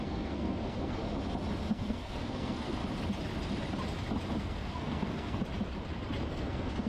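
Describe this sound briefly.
Vintage Manx Electric Railway tramcar running along the line, its wheels rumbling steadily on the rails.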